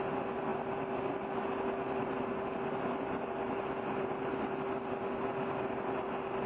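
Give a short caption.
Horizontal boring mill running steadily with one steady pitched tone over it, its spindle swinging a turning tool around a stationary shaft end on a final cut.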